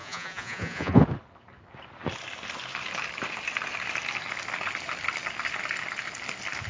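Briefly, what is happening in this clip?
Fish pieces frying in hot oil in a pan: a steady sizzle with scattered crackling pops.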